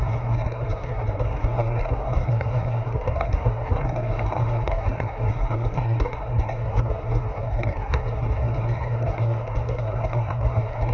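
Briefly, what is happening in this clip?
Steady low rumble and rattle of a bicycle rolling over a concrete sidewalk, carried through a handlebar-mounted GoPro Hero 4 in its housing, with many small clicks and knocks from the ride.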